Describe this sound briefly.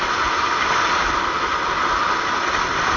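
Steady rush of water along a windsurf longboard's hull while sailing, swelling and easing a little in level.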